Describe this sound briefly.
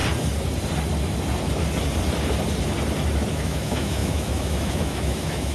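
Cab of the Southern Railway 4501 steam locomotive under way: a loud, steady rumble and hiss of the running engine, with sharp clicks now and then.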